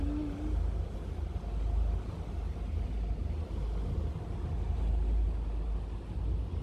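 Harbour ferry under way: a steady low rumble of the engines and churning wake, with wind buffeting the microphone.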